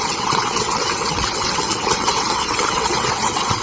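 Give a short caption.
Flowing river water, a steady even sound with no distinct events.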